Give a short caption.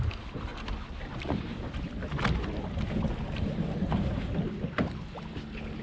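Low rumble of wind and water on a small fishing boat at sea.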